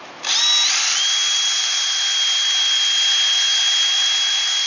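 Cordless Craftsman power tool's motor starting about half a second in, rising in pitch to full speed and then running at a steady high whine, used to deburr a cut piece of stainless steel tubing.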